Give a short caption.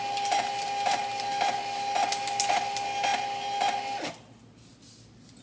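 Thermal label printer printing a run of sticker labels.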